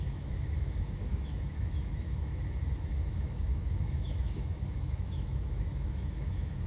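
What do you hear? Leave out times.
Steady low background rumble of outdoor ambience.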